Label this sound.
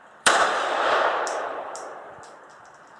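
pistol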